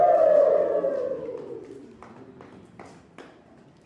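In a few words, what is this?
voice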